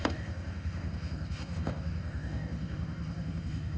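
Knife blade tapping a plastic cutting board a few times while a banana flower is sliced thinly, the strongest tap just after the start. Under it, the steady low throb of an engine idling.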